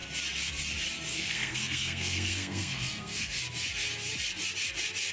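Abrasive scouring of rust from the steel panels of a combine harvester's cutter header: quick, even scrubbing strokes, several a second, with a harsh scratchy rasp. It is the rust-removal stage before repainting.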